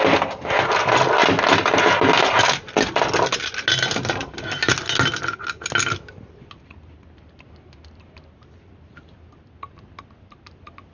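Steel pistons with brass slipper shoes being handled and pulled from a hydraulic motor's cylinder block, clinking against one another and the metal parts. Dense clatter for about six and a half seconds, then only an occasional light click.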